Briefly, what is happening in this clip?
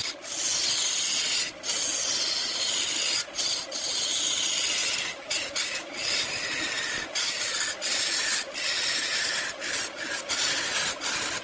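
Steel turning tool cutting into a large log spinning on a wood lathe: a continuous rasping scrape of steel on wood.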